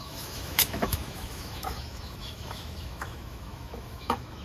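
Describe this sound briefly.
Pliers and fingers gripping and twisting a tape-wrapped plastic oil dipstick cap loose from a scooter's engine case.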